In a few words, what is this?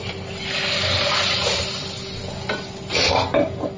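kitchen cookware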